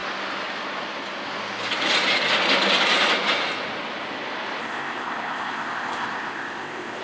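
Steady engine and city traffic noise from a small blade tractor working the drained canal bed. About one and a half seconds in, a loud rattling clatter lasts under two seconds, then stops.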